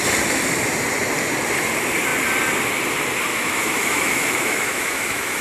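Sea surf breaking and washing up the beach: a steady rush of foaming water.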